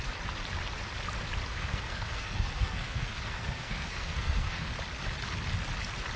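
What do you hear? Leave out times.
Water from a garden koi pond's waterfall and brook, splashing and trickling without pause, with a deep rumble underneath.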